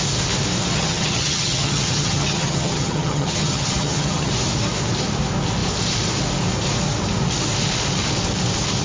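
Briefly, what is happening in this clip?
Beef steak sizzling on a steel teppanyaki griddle as it is cut into pieces with a knife and fork, the hiss swelling several times. A steady low hum runs underneath.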